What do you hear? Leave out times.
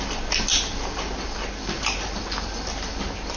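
Close-miked eating by hand: chewing, lip smacks and fingers squishing rice and pulling at roast chicken, a string of small clicks and wet squelches.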